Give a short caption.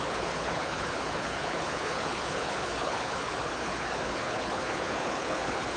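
Tunnel car wash running: spinning wash brushes and water spray scrubbing a car on the conveyor, a steady rushing noise with a faint steady machine hum beneath it.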